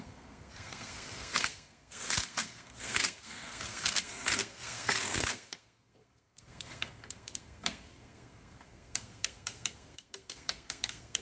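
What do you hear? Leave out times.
A cordless driver runs in short bursts on the rear cover bolts of an FN21 automatic transmission.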